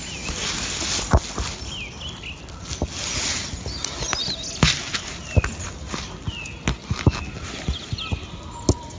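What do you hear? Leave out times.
Outdoor ambience picked up by a phone lying in long grass: faint, distant voices, a few high chirps, and scattered clicks and rustles from grass against the microphone.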